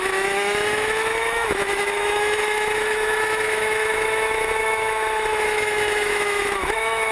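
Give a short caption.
Sport motorcycle engine at track speed, heard from a camera on its tail over low wind noise. The revs hold steady, rise.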